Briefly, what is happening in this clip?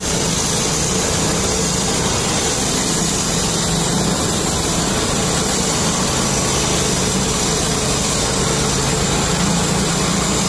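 Walk-behind petrol concrete road saw running steadily, its blade cutting into the road pavement.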